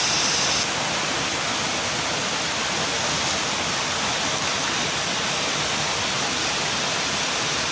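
Steady rushing noise with no distinct events, like running water; a higher hiss on top fades out about half a second in and comes back near the end.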